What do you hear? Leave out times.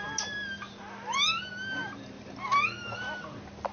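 Newborn Dogue de Bordeaux puppy crying.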